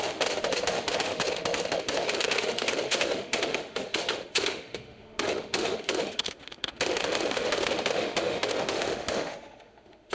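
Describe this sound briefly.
Rifle gunfire.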